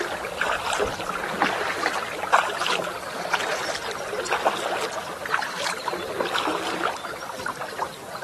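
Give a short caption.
Canoe paddling: paddle strokes dipping into and pulling through lake water, with small splashes and drips at irregular intervals over a soft watery wash.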